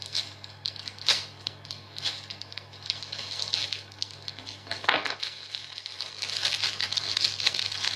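Plastic wrapping on a pack of garlic bread baguettes crinkling and rustling as it is handled and cut open with a knife, with a few sharper rustles early on and denser crinkling over the last second or two.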